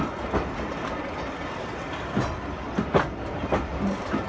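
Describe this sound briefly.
A train of passenger coaches passing close by, with a steady rumble and the wheels clacking over rail joints, the clacks often coming in quick pairs.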